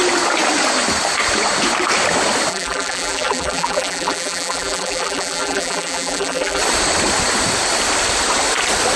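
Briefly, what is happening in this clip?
Shallow river water rushing over a riffle around kayaks, with scattered paddle splashes and knocks.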